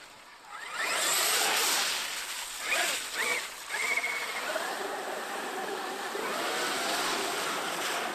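Traxxas X-Maxx electric RC monster truck driving through puddles: its brushless motor whines up and down with the throttle while the tyres splash and spray water.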